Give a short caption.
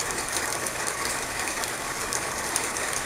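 Steady rain falling on wet pavement and ground.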